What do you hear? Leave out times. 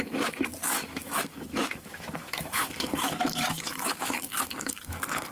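Close-miked chewing and crunching of food, wet mouth sounds mixed with crisp crunches.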